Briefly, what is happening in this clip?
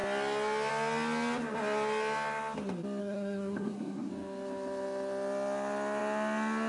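Yamaha MT-09's inline-three engine with an Austin Racing exhaust, run hard on a dyno. The engine note climbs and drops sharply at each gear change.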